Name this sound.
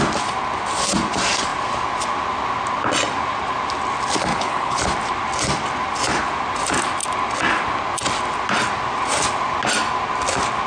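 food preparation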